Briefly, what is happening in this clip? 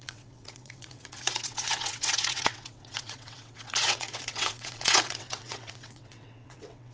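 Foil trading-card pack wrapper being torn open and crinkled by hand.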